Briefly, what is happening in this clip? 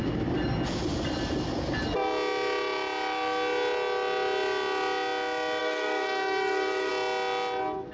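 Norfolk Southern freight train's diesel locomotives passing close by.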